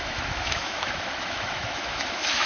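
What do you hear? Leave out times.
Steady rush of a shallow river running over rocks, with wind rumble on the microphone.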